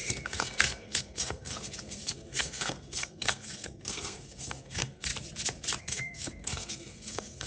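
A tarot deck being shuffled by hand: a steady run of quick card flicks, about three or four a second.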